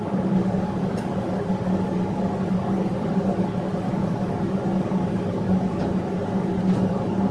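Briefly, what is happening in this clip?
Steady drone of running diesel generator machinery in an engine room.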